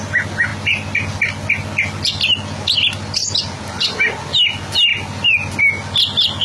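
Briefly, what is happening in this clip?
Male greater green leafbird singing a long, unbroken stream of quick, varied chirps and whistled notes that sweep rapidly up and down in pitch.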